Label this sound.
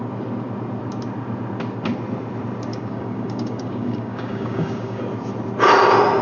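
exhale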